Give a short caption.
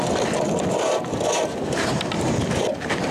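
Irregular knocks and scrapes from an aluminium longline-setting frame being handled and tipped over on sand, over a steady rushing noise.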